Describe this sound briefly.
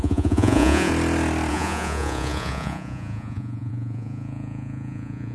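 ATV engine idling close by with a fast throbbing.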